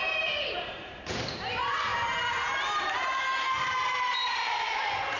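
Girls' voices shouting and cheering over a volleyball rally, with one sharp smack of the ball about one and a half seconds in. After it, the shouts turn into long, held cheers.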